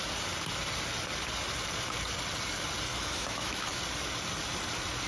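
Steady stove-top cooking noise: chicken pieces cooking in an oiled pan over the heat, a continuous hum and hiss with a few light clicks and pops scattered through it.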